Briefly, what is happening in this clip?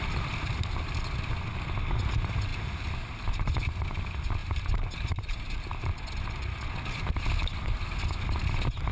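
Downhill mountain bike ridden fast over a dirt and gravel trail: a steady low rumble of wind on the GoPro's microphone, with tyre noise and frequent sharp knocks and rattles from the bike over bumps.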